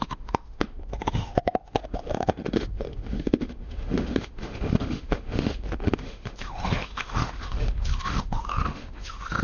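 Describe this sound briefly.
Carbonated ice being bitten and chewed right at a close microphone: a steady run of crunches.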